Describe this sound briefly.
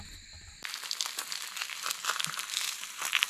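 Eggs frying in oil in a pan on a portable gas camp stove, sizzling and crackling steadily.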